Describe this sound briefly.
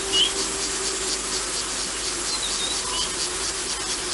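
Bush ambience of insects and birds.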